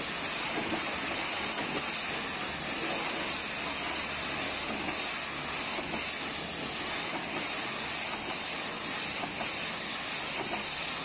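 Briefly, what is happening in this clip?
High-pressure water jet from a pressure-washer lance hissing steadily as it sprays the side of a truck's box body and fuel tank, with water spattering off the panels.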